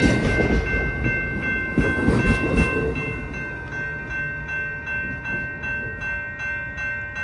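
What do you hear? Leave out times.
Amtrak bilevel passenger cars rolling past close by, wheels clattering over the rail joints, with steady high ringing tones over the top.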